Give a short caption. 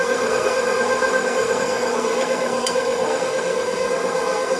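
KitchenAid bowl-lift stand mixer running steadily, its motor giving a constant whine as the beater works a thick cake batter.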